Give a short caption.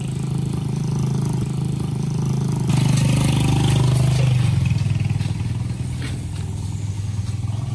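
Steady hum of motor vehicle engines running nearby.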